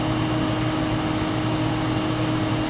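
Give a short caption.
Steady machine hum with hiss and a constant low tone, unchanging throughout.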